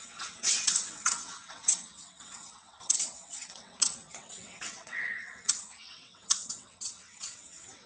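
Dry leaf litter crackling in irregular sharp clicks, about a dozen, as a young macaque forages and moves through it, over a faint steady high-pitched whine.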